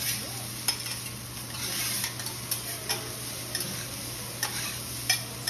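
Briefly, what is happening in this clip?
Fried rice sizzling on a teppanyaki steel griddle while two metal spatulas scrape, chop and clack against the plate in an irregular rhythm. A steady low hum runs underneath.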